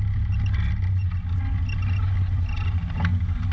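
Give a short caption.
Honda Talon 1000 side-by-side's parallel-twin engine running steadily as it drives a rough dirt trail, giving a deep, even drone. A few sharp knocks and rattles come from the machine going over bumps.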